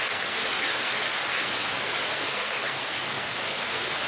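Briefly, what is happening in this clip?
Rain falling steadily: an even hiss with scattered ticks of single drops hitting surfaces.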